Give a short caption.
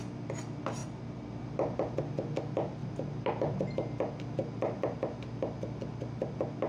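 Chef's knife mincing garlic on a wooden cutting board.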